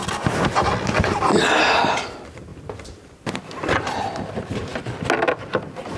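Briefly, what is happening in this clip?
A man grunting and breathing hard with strain, over and over, as he lifts and holds a heavy wall-mount tankless water heater in place. Scattered knocks and bumps from the unit being handled against the wall.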